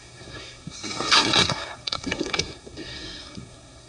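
Handling noise from a plastic quart bottle of automatic transmission fluid being picked up: a short cluster of knocks and scrapes about a second in, then a few lighter clicks.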